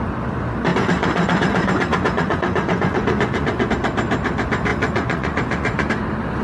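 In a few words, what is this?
jackhammer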